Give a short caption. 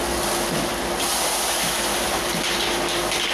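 A push broom sweeps sawdust and wood shavings across a concrete floor into the open end of a workshop dust-extraction hose running through a cyclone separator. The hose sucks them in with a hiss and a crackle of chips, in three long spells. The extractor runs with a steady hum throughout.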